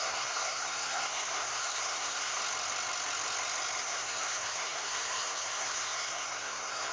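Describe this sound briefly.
Full-size school bus idling at a stop, a steady engine drone with no change in pitch.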